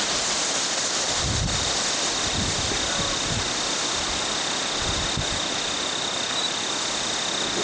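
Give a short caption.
Outdoor ambience: a steady, high-pitched insect trill runs over a soft hiss. A few soft low thumps come through.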